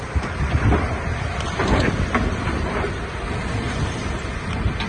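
Diesel engine of heavy earthmoving machinery running, with wind rumbling on the microphone. A few knocks come about one and a half seconds in.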